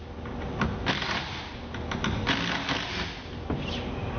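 Cordless power driver spinning in two short bursts, about a second in and again past the two-second mark, backing out the bolts that hold a clutch tool on a Polaris RZR engine.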